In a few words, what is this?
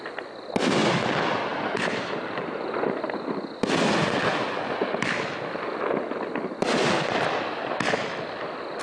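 firework cake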